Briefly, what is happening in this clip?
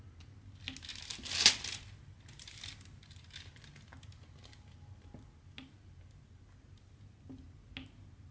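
Diamond painting pen picking up resin drills from a plastic tray and pressing them onto the canvas: scattered soft clicks and taps.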